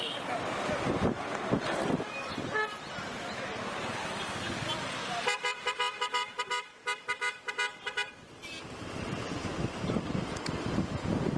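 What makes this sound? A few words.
car horn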